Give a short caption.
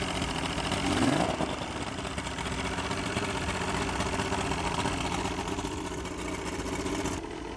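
Mercury two-stroke outboard running steadily at idle on freshly replaced reed valves, its former rough idle cured.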